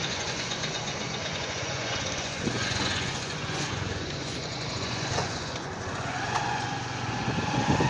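Diesel engine of a Dasmesh combine harvester running steadily, with a low, even drone.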